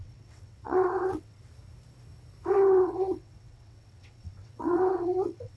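Cat meowing three times: drawn-out, even-pitched calls about two seconds apart, each lasting roughly half a second or a little more.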